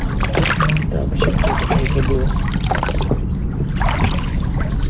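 A boat paddle working in shallow river water: splashing, trickling and dripping of water around the blade, with small spattering ticks throughout.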